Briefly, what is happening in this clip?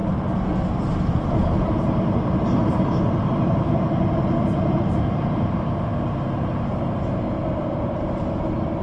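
Solaris Urbino 18 III articulated bus running, with its upright DAF diesel engine and Voith automatic gearbox.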